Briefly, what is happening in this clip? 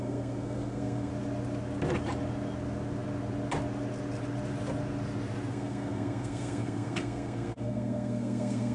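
Plastic trim clips clicking as a screwdriver pries them out of a car's front wheel-well liner and bumper edge.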